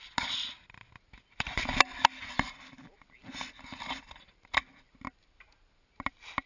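Handling noise from a handheld camera: a run of sharp knocks and scraping rubs at irregular moments as it is moved about.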